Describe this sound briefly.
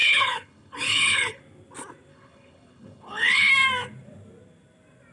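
F1 hybrid cat meowing.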